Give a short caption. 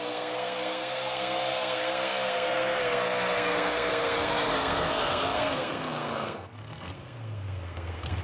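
Modified 4x4 pulling truck's engine at full power pulling the sled.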